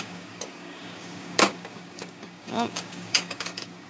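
A few sharp metallic clicks and knocks from handling a caster's mounting hardware on the underside of a sheet-metal cabinet. The loudest click comes about one and a half seconds in.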